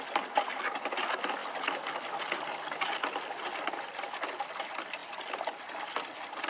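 Water pouring steadily from a plastic gallon jug into a plastic five-gallon bucket of soda ash solution, a continuous splashing with small irregular patters.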